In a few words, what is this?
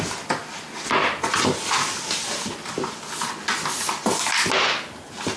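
cat scratching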